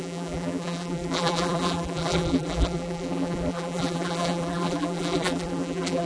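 A parked semi truck's diesel engine idling steadily, with scattered clicks and light rattles from about a second in.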